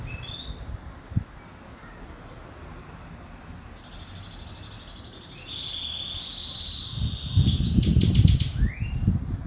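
Caged domestic canaries singing: short whistled notes and rapid trills, busiest in the second half. A low rumbling noise on the microphone comes in near the end and is the loudest sound there.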